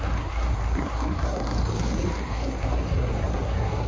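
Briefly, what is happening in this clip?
Farm tractor engine running steadily as the tractor drives past towing a trailer with two jet skis.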